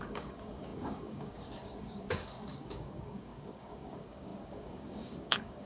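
Handling noise from a plastic air-mouse remote, with a few light clicks as it is taken off its cable and picked up. One sharp click comes near the end, over a faint steady hum.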